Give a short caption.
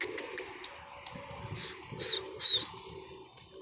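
Domestic pigeons cooing low and softly.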